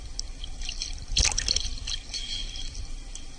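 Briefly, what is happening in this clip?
Small waves lapping and trickling right at a camera held at the water's surface.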